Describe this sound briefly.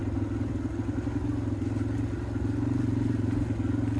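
Motorcycle engine running steadily while riding a dirt trail.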